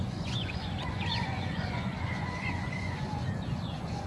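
Birds chirping over a steady low rumble: a few quick up-and-down chirps in the first second and a half, then a thinner held call.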